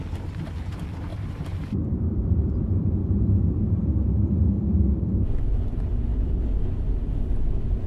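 A steady low rumble. The higher hiss over it cuts out abruptly about one and a half seconds in and comes back a few seconds later.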